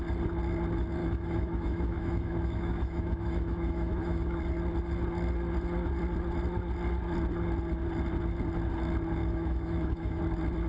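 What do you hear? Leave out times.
Wind rushing and buffeting over a bike-mounted action camera's microphone while riding.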